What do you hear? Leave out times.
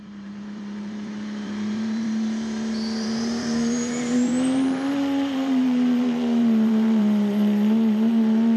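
Dodge Ram pickup's Cummins diesel engine running flat out under load while pulling a sled, with a steady drone and a high turbo whistle.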